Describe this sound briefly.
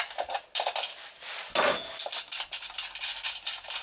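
Irregular metal clinks and rattles as a combination wrench, bar nuts and a guide bar are handled against a chainsaw's body, with plastic wrapping rustling and a few duller knocks on the workbench. It is the sound of the bar being fitted to a new Husqvarna 365.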